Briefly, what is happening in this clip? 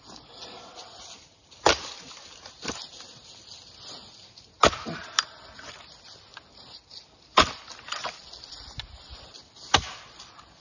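An axe splitting green, freshly cut American persimmon rounds on a chopping block.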